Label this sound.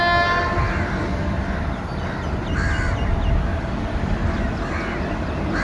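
train horn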